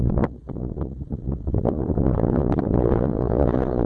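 Wind buffeting the camera's microphone: a loud, rumbling rush with scattered crackles, dipping briefly about half a second in, then louder and steadier from about halfway.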